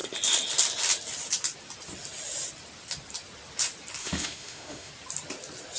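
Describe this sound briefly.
Close-miked wet eating sounds: fingers squishing and mixing rice with fish curry on a plate, with irregular wet smacks and clicks of chewing. It opens with a drink of water from a glass.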